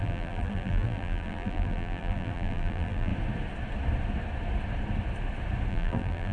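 Passenger train running, a steady low rumble of wheels and carriage heard from inside the car.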